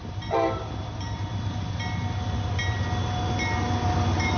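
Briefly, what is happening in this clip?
Norfolk Southern diesel freight locomotives approaching and passing close, their engines rumbling steadily louder as they near.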